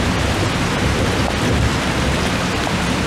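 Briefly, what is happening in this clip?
A steady hiss of rain.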